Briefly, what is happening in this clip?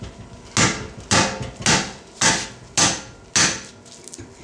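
Hand hammer striking red-hot steel on a cone mandrel in the anvil's hardy hole, opening up a forged eye.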